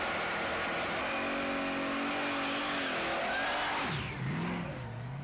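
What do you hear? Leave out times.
Chevrolet Malibu with a supercharged engine poking through the hood doing a burnout: tyres squealing with the engine held at high revs.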